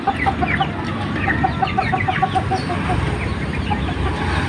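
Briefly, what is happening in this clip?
Serama bantam chickens clucking in rapid runs of short notes, with higher chirping mixed in, over a low background rumble.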